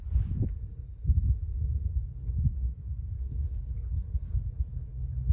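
Wind buffeting the microphone in gusts, over a steady high-pitched drone of insects in the grass.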